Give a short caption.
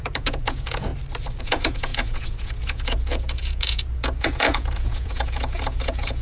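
Screwdriver turning screws out of the plastic back housing of an HP all-in-one computer: many irregular small metallic clicks and ticks, with a few short scraping rasps.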